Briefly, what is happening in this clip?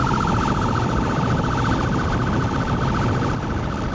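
Police motorcycle siren sounding a fast warble.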